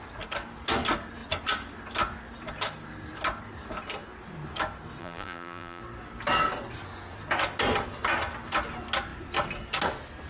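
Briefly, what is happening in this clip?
Irregular metal clanks and knocks of hand tools and a steel floor jack while working under a pickup truck.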